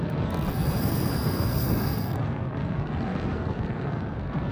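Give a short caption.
Wind buffeting the microphone on an open-sea fishing platform, a loud, uneven rumble.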